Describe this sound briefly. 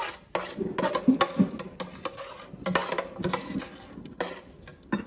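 Metal salad tongs tossing a dressed leafy salad on a ceramic plate: irregular clicks and scrapes of the tongs against the plate and against each other.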